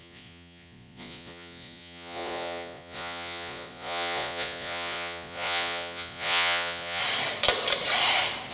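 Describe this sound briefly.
Wuko 4040 Disc-o-Bender Twist hand hemming tool worked back and forth along the edge of a sheet-metal panel, folding the flange into a hem.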